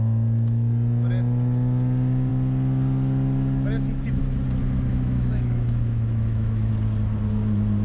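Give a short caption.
Race car engine heard from inside the cabin under hard driving on track.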